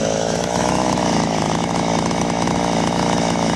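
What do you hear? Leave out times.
Piranha two-stroke petrol chainsaw cutting through a log.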